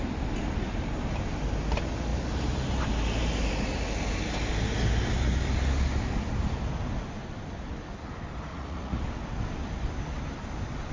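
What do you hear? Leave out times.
City street traffic.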